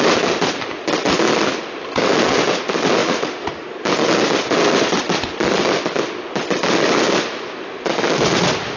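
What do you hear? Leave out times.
Fireworks display.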